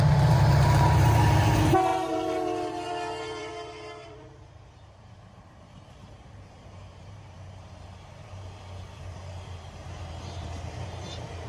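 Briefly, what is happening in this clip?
Diesel locomotive passing at speed and sounding its horn, a chord of several tones.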